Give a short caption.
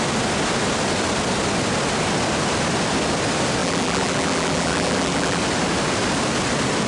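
Loud, steady rushing of a river in spate pouring over whitewater rapids and falls.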